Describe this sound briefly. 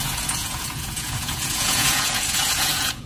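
Dry macaroni poured into a stainless steel pot of boiling water.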